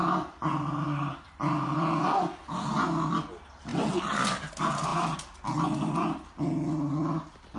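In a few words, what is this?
dog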